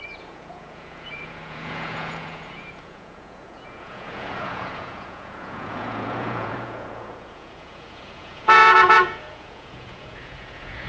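Car horn honking once, short and loud, about eight and a half seconds in, between cars passing on the street with a soft rising and falling whoosh. Near the end a car engine starts humming steadily close by.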